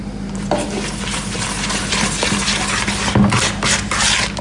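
Soft scraping as cookie batter is stirred in a plastic mixing bowl, with a few light knocks of the utensil against the bowl. The scraping grows from about a second in.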